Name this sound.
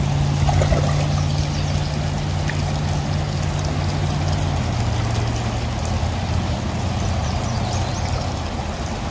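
hum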